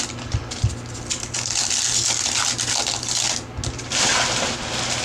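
Foil trading-card pack wrappers crinkling and rustling as packs and cards are handled, in several short bursts.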